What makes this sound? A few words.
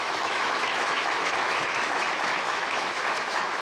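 applause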